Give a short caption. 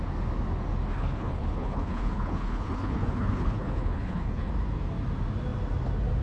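Steady road traffic on a city street: cars and other motor vehicles passing, a continuous low rumble of engines and tyres.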